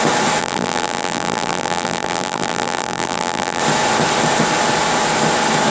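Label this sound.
film soundtrack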